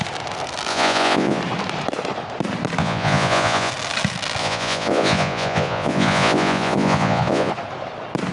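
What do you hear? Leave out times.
Fireworks display.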